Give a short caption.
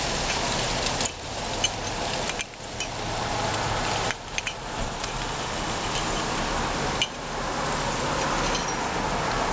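Wind rushing on the microphone: a steady, even noise, heaviest in the low end, with a few brief dips.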